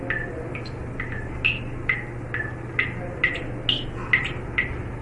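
Water dripping from a tap: faint single drops falling irregularly, about three a second, each a short high drip.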